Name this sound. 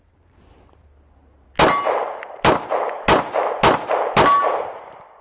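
pistol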